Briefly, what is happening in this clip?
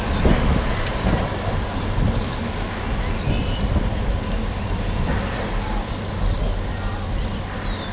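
Steady rumbling noise of a bicycle ride: wind buffeting the microphone and tyres rolling on the path, heaviest at the low end.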